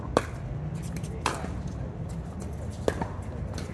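Pickleball rally: sharp pops of paddles striking the hollow plastic ball, four hits a second or so apart.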